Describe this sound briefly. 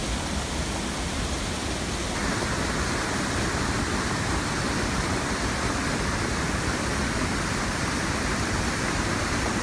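Floodwater pouring over a mill dam's spillway into churning water below.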